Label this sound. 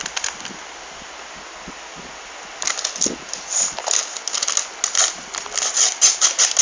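paper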